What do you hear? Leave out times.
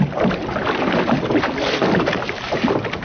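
Small aluminum boat on choppy water: waves slap irregularly against the hull while wind buffets the microphone. No steady motor note stands out.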